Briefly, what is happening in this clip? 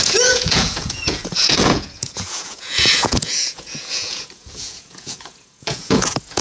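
Irregular knocks and thumps.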